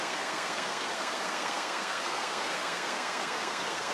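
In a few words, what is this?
rushing noise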